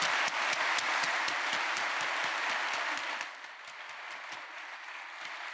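Audience applauding: dense clapping that drops off sharply a little past halfway, leaving thinner scattered claps.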